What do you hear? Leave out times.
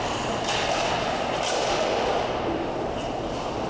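Ice hockey play close to the goal: skates scraping and carving the ice under a steady rink rumble, with several sharp clacks and thuds of sticks and puck.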